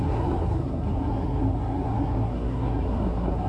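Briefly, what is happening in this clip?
Can-Am Outlander 800 XT ATV's V-twin engine running at a steady cruise through an HMF Swamp XL slip-on exhaust, its pitch rising a little and settling back.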